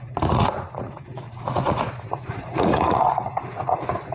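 Cleaver chopping onion on a plastic cutting board, a run of sharp knocks, then diced onion pushed and scraped off the board onto a plate near the end.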